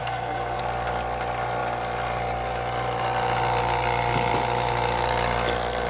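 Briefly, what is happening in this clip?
HVAC vacuum pump running steadily while it evacuates the refrigeration system: a continuous motor hum with a steady whine over it.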